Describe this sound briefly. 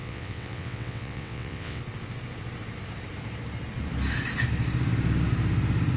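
Motorcycle engine running at idle, with a steady low rumble.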